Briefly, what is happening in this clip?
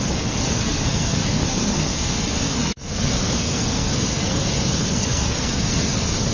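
Mountain stream rushing steadily over rocks and small falls, a constant roar of white water.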